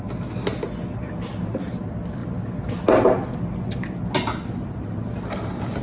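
Chopsticks and a spoon clinking against ceramic bowls as noodle soup is eaten, in scattered light taps, with one sharp ringing clink about two and a half seconds in.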